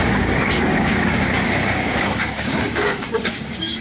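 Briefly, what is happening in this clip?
Tata mini truck running and moving off across a dirt lot.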